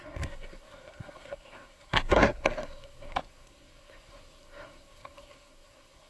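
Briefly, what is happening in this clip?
Underwater noise picked up by a diver's camera: bursts of rushing, bubbling water with knocks and scrapes.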